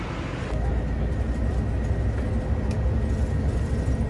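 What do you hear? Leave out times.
Steady road traffic noise.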